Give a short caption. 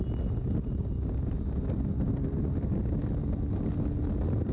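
Heavy wind noise on the microphone of a motorcycle at highway speed, with the KTM 390 Duke's single-cylinder engine note underneath, rising slowly in pitch as the bike accelerates.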